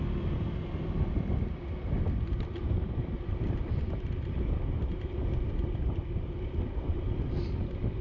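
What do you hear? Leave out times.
Wind rushing over the microphone and road noise while riding a bicycle along a road in traffic.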